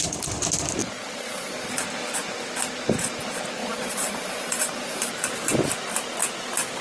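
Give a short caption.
A knife slicing red onions on a steel plate.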